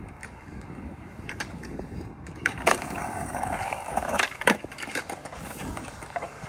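Skateboard wheels rolling on concrete with a steady rumble. About two and a half seconds in comes a sharp clack as the board lands on the metal-edged ledge, followed by a grinding scrape of a 50-50 grind lasting about a second and a half. Another sharp clack comes as the board drops off, then lighter taps and clacks of freestyle footwork on the flat.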